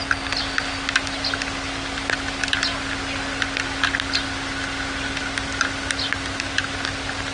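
Distant M62 diesel locomotive's two-stroke V12 engine running steadily as it approaches slowly, a low hum with a constant drone. Short sharp clicks and chirps are scattered over it throughout.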